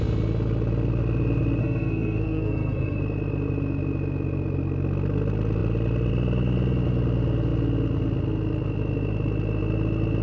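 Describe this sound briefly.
RC model John Deere 9620 4x4 tractor driving, a steady high whine over a low hum that rises and falls in pitch with its speed.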